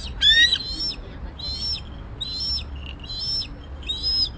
cologne, rheinauhalbinsel, schokomuseum, seegreifvögel
seeadler und andere greifvögel bei einer tierschau auf der museumsdachterasse, morgens
soundmap nrw:
social ambiences, topographic field recordings
rheinauhalbinsel, schokoladenmuseum, September 2008